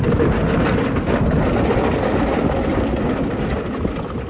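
Superman: Krypton Coaster train, a B&M floorless coaster, running at speed along its steel track: a steady, loud rumble of the wheels.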